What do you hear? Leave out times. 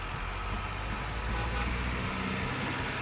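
Heavy diesel truck engine sound, a loud, steady deep rumble.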